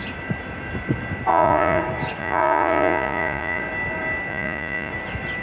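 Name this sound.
train horn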